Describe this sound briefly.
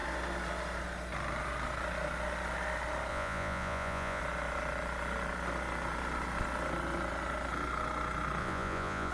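Jigsaw running steadily, cutting a round hole in a plywood panel.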